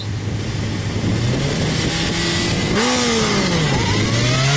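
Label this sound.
motorcycle engine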